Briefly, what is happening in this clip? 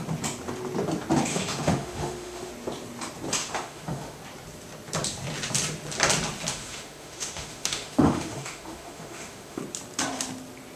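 Kittens scampering and tussling around a metal exercise frame: irregular patters, scuffs and light knocks.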